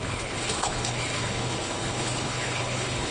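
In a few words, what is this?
knock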